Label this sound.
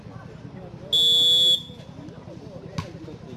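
whistle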